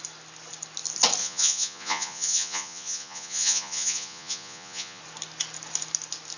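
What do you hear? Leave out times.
Light rustling, crinkling and scattered clicks and rattles as lengths of insulated hookup wire are drawn off spools and handled. A steady low hum runs underneath.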